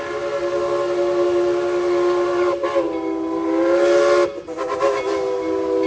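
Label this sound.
steam whistle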